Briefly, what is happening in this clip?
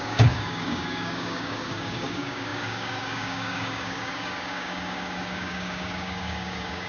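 A steady low machine hum runs throughout.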